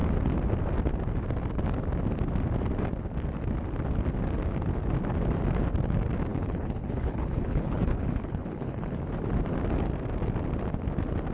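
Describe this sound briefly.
Steady wind rush on the microphone of a camera riding on a moving motorcycle, mixed with the bike's road and engine noise at cruising speed.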